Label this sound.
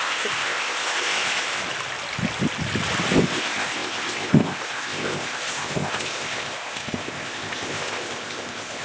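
wind and waves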